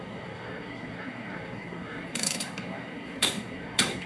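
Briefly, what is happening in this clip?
Torque wrench and socket on a 2001 Yamaha R6 cylinder head bolt, tightening it toward 37 ft-lb.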